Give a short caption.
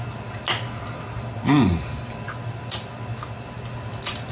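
Close-up eating sounds from a man biting and sucking at a sauced chicken wing.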